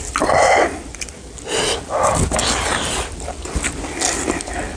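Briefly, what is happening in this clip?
Close-miked mouth sounds of pork curry and rice eaten by hand: wet chewing and biting, with many irregular little clicks throughout and a few louder bites.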